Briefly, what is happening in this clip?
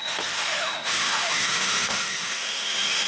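Power drill driving a screw into a wooden gusset block. The motor speed rises and falls as the trigger is worked.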